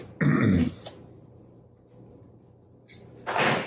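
A short throat sound, like a burp or grunt, about half a second in, then quiet small cuts. Near the end, clear plastic shrink-wrap crinkles as it is peeled off a small cardboard box.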